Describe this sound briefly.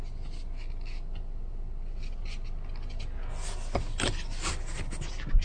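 Rubbing, scraping and clicking from a phone camera being handled and adjusted inside a car, over the car's steady low rumble.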